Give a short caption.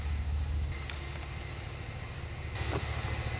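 Car engine idling with a steady low rumble, with a few light clicks over it.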